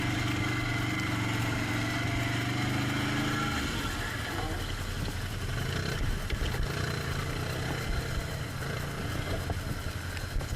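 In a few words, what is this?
ATV engine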